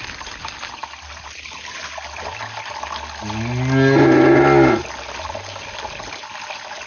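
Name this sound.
cow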